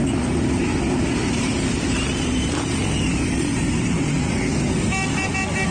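Motorcycle engines running as several cruiser motorcycles ride slowly past one after another. Near the end a horn beeps rapidly, about five short toots in a second.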